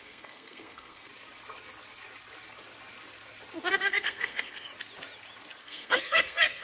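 Running water from a tap makes a steady, faint rush. About halfway through, and again near the end, a person laughs in quick, loud bursts.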